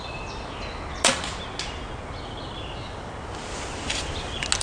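Single shot from an Air Arms Ultimate Sporter air rifle, a sharp short crack about a second in, the shot that drops a magpie at a pheasant feeder.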